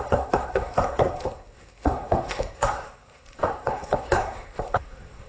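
Chef's knife chopping cooked spinach on a cutting board: quick, even strokes about five a second, in three runs with brief pauses between.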